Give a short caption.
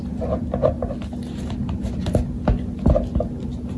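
Light, irregular clicks and soft knocks from a plastic container of thick soap batter being handled and tipped for pouring, over a faint steady hum.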